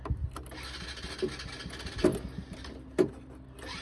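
Small single-cylinder go-kart engine being recoil pull-started after stalling: several sharp rope-pull strokes, with the engine turning over roughly in between.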